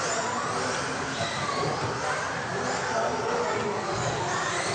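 Several RC off-road racing cars with electric motors running together, a shifting chorus of high motor whines rising and falling in pitch as the cars speed up and slow down.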